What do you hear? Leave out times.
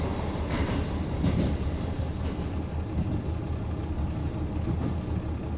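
JR Hokkaido KiHa 40 diesel railcar standing with its diesel engine idling, a steady low rumble, with a few short clicks and hisses at scattered moments.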